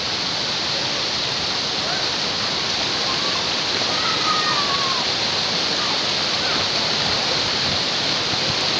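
Waterfall and the rocky stream below it, a steady rush of falling and running water.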